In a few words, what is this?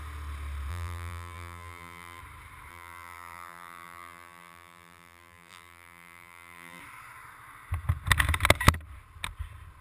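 wind noise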